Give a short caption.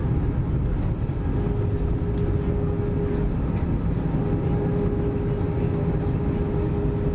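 Airbus A320 passenger-cabin noise during the landing rollout and turn-off: a steady loud engine hum over a low rumble of the wheels on the runway, with a droning tone running through it.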